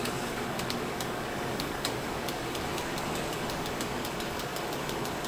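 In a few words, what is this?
crepe griddle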